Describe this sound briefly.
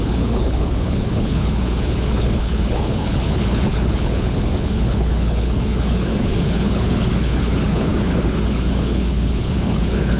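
Sightseeing ship under way: a steady low drone of its engines under the rushing wash of the wake churning astern, with wind buffeting the microphone.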